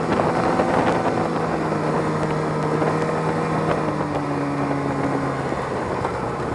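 Arctic Cat snowmobile engine running steadily while riding along a snowy trail, with track and wind noise, gradually getting quieter.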